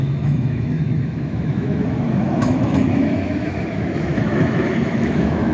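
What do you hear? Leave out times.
Bombardier CR4000 tram pulling away from a stop and passing close by on its rails.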